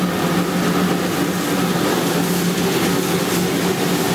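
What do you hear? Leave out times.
Running noise inside the cab of steam locomotive 25-026 on the move.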